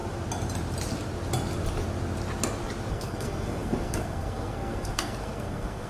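Spoons and forks clinking and scraping against bowls and plates as several people eat: scattered light clicks at irregular moments over a steady low room hum.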